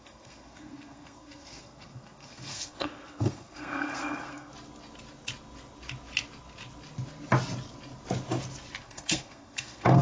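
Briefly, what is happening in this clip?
Small metal clicks and ticks of steel tweezers working the flame-adjuster wheel on an Imco G11 butane lighter.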